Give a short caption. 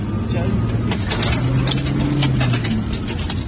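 Fire truck engine heard from inside the cab.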